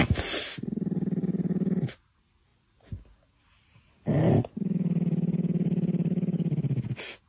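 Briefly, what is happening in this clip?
French bulldog growling with a plush toy in its mouth.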